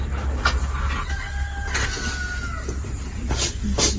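A rooster crowing faintly, one drawn-out call starting about a second in and tailing off slightly in pitch, over a steady low hum.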